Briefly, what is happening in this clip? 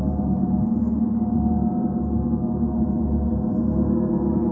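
Several large planetary gongs played continuously, a dense sustained wash of overlapping ringing tones with no single strike standing out.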